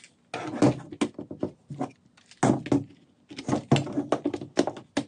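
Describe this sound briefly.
Small clicks, clinks and rattles of work on a Makita cordless drill's plastic housing: screws being backed out with a hand screwdriver and set down on the tabletop, and the housing being handled.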